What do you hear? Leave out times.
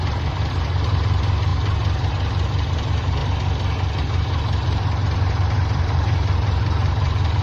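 Farm tractor's diesel engine working under load while pulling a loaded truck out of mud.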